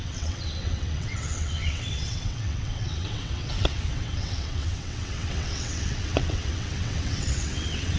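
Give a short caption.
Outdoor ambience: a steady low rumble with many short bird chirps scattered through it and a few sharp clicks.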